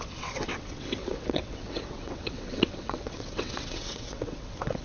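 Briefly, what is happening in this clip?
Close-miked eating of a soft dark chocolate mille-crêpe cake: quiet chewing and lip smacks with scattered short clicks, spread over the whole stretch.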